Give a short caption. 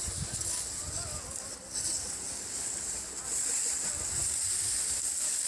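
Wind gusting over the microphone in uneven low rumbles, over a steady high hiss of wind through dry reeds.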